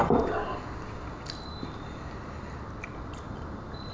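A brief voiced exclamation and a sharp lip smack as a sip of beer is tasted, then faint room tone.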